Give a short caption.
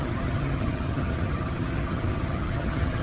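Steady low background rumble with a faint steady hum and no distinct events.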